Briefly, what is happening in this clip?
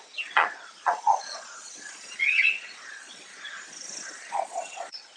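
Birds chirping now and then, with a few short scrapes of a wooden spatula stirring curry in a steel pan.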